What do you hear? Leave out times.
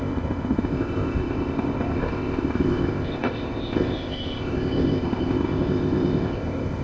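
Yezdi Roadster's 334 cc single-cylinder engine running at low speed in slow street traffic.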